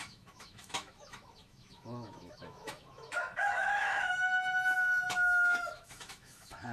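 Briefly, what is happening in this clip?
A coconut-leaf reed for a tarompet being test-blown.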